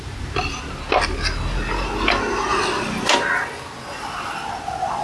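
Sharp metallic clicks and taps from hand work on a rat trap: three distinct strikes, the loudest about three seconds in, with a few lighter ticks between, over a low rumble that dies away after about three seconds.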